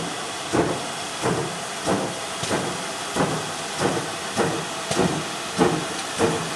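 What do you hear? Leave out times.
Steam locomotive working hard as it pulls away.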